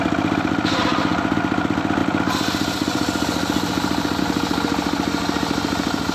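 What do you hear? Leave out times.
A homemade circular sawmill running: its drive engine drones steadily while the large circular blade rips lengthwise through a long board of medang kuning timber. The cutting noise on top of the engine shifts several times as the board is fed through.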